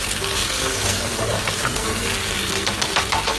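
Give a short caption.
Chicken, green peppers, carrots and potatoes frying in a wok for a chicken curry, a steady sizzle as they are stirred.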